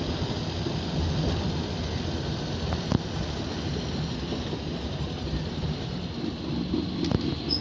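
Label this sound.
car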